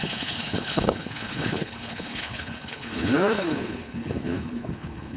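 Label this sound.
motorcycle engine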